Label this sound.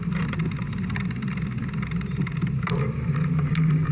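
bicycle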